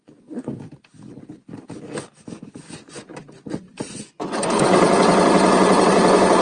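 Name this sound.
sewing machine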